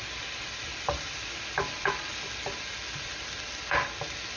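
Wooden spatula stirring and breaking up ground beef in a cast iron skillet, knocking sharply against the pan about five times, loudest near the end, over a faint steady hiss.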